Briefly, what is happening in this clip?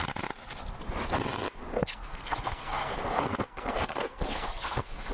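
Close-miked crunching of soft freezer frost and ice, a dense run of crackling and scraping with many small clicks and a few brief pauses.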